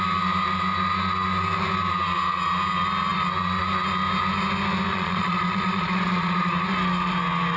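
DJI Phantom quadcopter's four electric motors and propellers running steadily in flight, heard through the waterproof case of the GoPro mounted on it: a high steady whine over a low hum, wavering slightly in pitch as the drone manoeuvres.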